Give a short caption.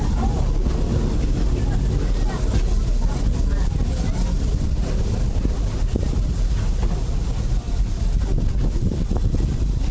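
Steady low rumble of a moving steam-railroad passenger train, heard from inside an open-sided passenger car as it rolls along.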